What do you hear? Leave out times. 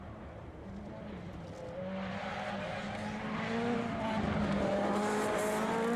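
Rally car engine revving hard, its pitch rising and falling through gear changes, growing louder as the car comes through the gravel bend.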